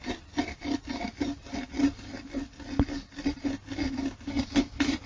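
Smoothing stone rubbed in quick repeated strokes, about four a second, over the surface of a dried clay pot wetted with a little water, burnishing it smooth. A single sharp click about three seconds in.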